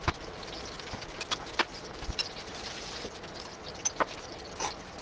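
Irregular light clicks and knocks, about eight of them, over a steady background hiss.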